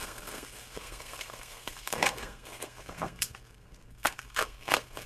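Plastic bubble wrap crinkling and rustling as hands pull it off a boxed watch package, with several sharp crackles in the second half.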